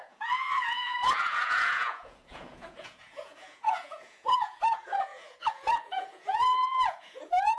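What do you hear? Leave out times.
Children shrieking and screaming with laughter while play-wrestling.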